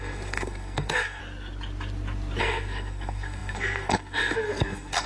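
Handling noise from a phone held while filming: a few sharp knocks and soft rustles over a low steady hum.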